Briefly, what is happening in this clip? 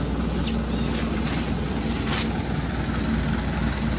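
Steady low background rumble with a few short crackles of dry leaves being handled by a baby monkey.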